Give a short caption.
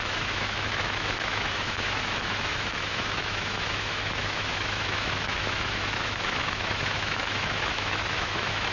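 Steady hiss and crackle of an old optical film soundtrack, with a low hum and an occasional faint click.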